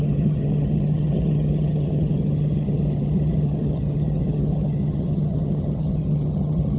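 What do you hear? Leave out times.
Boat motor running steadily with a constant low hum.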